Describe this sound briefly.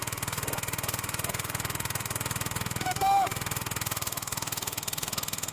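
Outboard motor on a long wooden river boat running steadily under way, a low, even engine hum.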